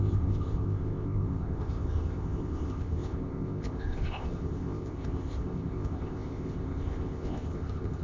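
Steady low road and engine rumble inside a moving car's cabin, with a few faint clicks.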